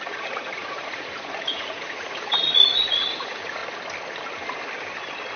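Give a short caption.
Small spring-fed stream running over rocks with a steady, even babble.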